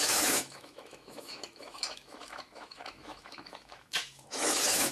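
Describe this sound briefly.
Close-miked eating: steady chewing and wet mouth clicks.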